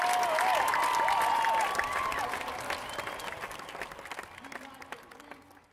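A small audience clapping and whooping as a string-band tune ends. The applause fades out steadily over the last few seconds.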